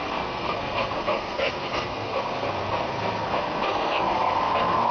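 A pit bull making short, irregular sounds as it plays at a fishing buoy hung from a rope, jumping at it and biting it.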